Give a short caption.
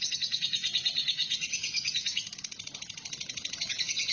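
Lovebird giving its long 'ngekek' chatter: a fast, continuous run of high chirps. It keeps going in long stretches with only a few brief breaks.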